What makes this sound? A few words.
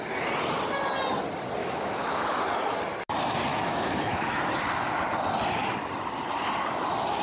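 truck horn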